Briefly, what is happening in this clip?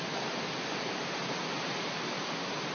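Heavy storm surf from a typhoon passing offshore breaking along the shore: a steady, unbroken roar of waves.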